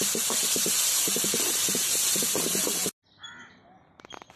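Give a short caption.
Tomatoes sizzling loudly in hot oil in an aluminium pot with fried onions and green chillies, with rapid scraping clicks of stirring.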